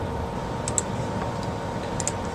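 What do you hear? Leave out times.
A few sharp computer clicks, two of them quick double clicks, over a steady low hum of room tone with a thin steady tone in it.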